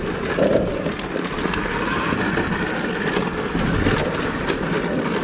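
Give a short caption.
Wind buffeting the microphone and the knobby tyres of a 2023 KTM Freeride E-XC electric dirt bike rolling over a rough dirt trail, with many small knocks and rattles from the bike as it goes over bumps.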